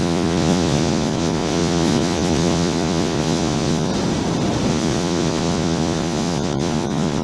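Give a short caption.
Steady road and wind noise inside a vehicle cruising at highway speed: tyres rolling on asphalt and air rushing past the cab.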